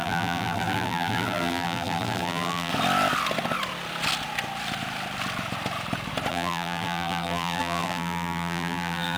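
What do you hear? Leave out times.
Two-stroke 250cc single-cylinder engine of a TRS One trials motorcycle being ridden.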